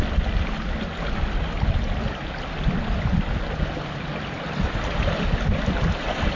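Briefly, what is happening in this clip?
Shallow mountain river running over a riffled, rocky bed in a steady rush, with gusts of wind rumbling on the microphone from time to time.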